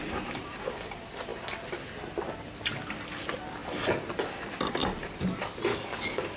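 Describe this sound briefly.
Close-up eating sounds: chewing, with irregular mouth clicks and smacks as food is eaten by hand.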